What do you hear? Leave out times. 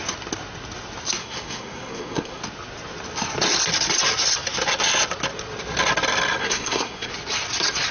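Origami paper being folded and creased between the fingers: irregular crinkling and rustling, with sharper crackles now and then.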